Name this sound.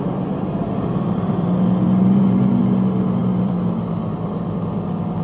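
truck engine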